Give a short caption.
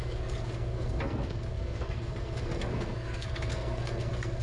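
Fishing boat's engine running steadily, a constant low hum with a drone over it, with scattered light clicks and knocks on top.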